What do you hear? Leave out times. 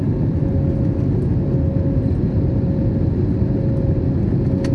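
Passenger jet cabin noise in flight: a steady, loud roar of the engines and rushing air, with a steady mid-pitched hum that pulses faintly and evenly.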